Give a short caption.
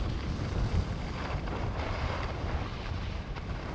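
Wind buffeting the microphone and skis running over snow during a downhill ski run: a steady rushing noise with a heavy low rumble.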